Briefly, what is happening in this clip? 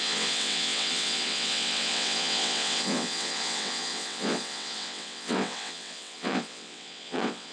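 Steam locomotive Normandy, a small LSWR B4 0-4-0 tank engine.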